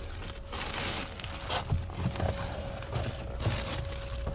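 Clear plastic protective film on a truck cab seat crinkling and rustling in irregular bursts as a person slides across it. A few knocks are heard, and a faint steady tone sounds underneath.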